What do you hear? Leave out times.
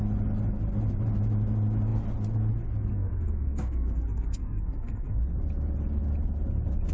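Toyota AE86's 4A-GE inline-four engine heard from inside the cabin while driving, its pitch rising and falling several times with the throttle. The engine is running poorly, with a symptom the owner suspects comes from bad fuel supply from the tank.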